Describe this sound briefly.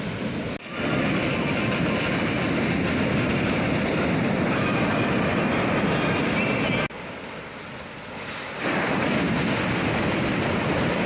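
Heavy shorebreak surf: big waves pitching and crashing, with a deep, steady rushing of whitewater.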